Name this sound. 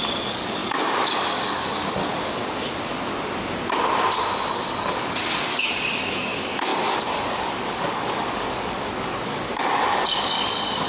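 tennis racket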